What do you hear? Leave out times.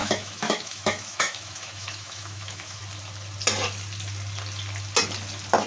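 Onion and potato pieces sizzling in hot oil in a kadhai, the onion freshly added. A metal spatula stirs and scrapes the pan, with frequent sharp clicks and knocks over the steady sizzle.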